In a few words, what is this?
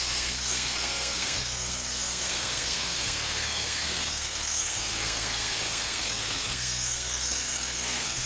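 angle grinder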